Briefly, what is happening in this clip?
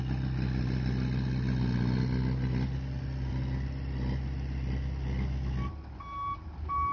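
Heavy earthmoving machinery.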